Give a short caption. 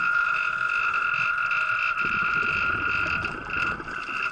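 Scuba diver breathing through a regulator underwater.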